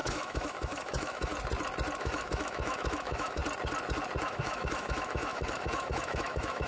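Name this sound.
engine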